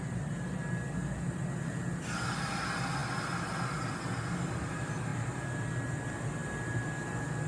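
Kintetsu 8810-series electric train, with MF77/78 cars coupled on, rolling slowly past the platform: a steady low rumble. A hiss starts suddenly about two seconds in and fades over the next couple of seconds.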